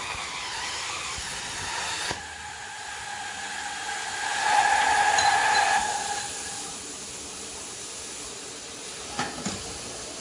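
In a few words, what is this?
plasma cutter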